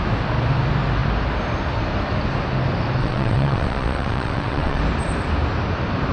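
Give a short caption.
Steady low rumble of road traffic.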